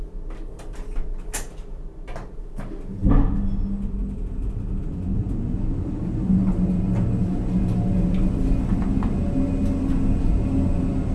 recorded june 16, 2008. - project: "hasenbrot - a private sound diary"